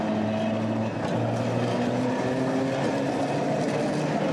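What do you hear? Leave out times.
Electric trams running.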